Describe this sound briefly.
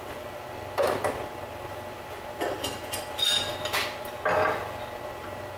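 Light metallic clinks and clicks, about seven at irregular intervals, as a tool holder with a 3/8 in roughing end mill is fitted into a benchtop CNC milling machine's spindle and tightened with a wrench.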